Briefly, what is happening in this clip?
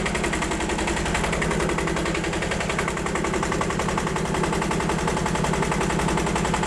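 Vintage diesel tractor engine running steadily under way, heard from the driver's seat, with a rapid, even knocking beat from its firing strokes.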